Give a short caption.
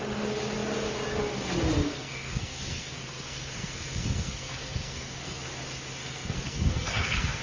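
Steam locomotive hissing steam, with occasional knocks and clangs.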